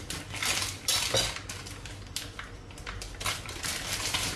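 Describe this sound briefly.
Kitchen handling sounds: irregular clicks and knocks of a ceramic bowl and a metal spoon on a bamboo cutting board.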